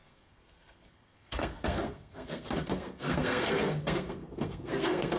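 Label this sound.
steel helmet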